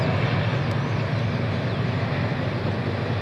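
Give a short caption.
Diesel-electric locomotives of an empty freight train with distributed power working at full throttle up a steep grade.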